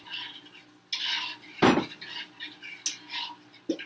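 A spoon stirring and scraping bulgur in a saucepan in short repeated strokes, with a loud sharp clink of the spoon against the pot a little under two seconds in and lighter knocks later.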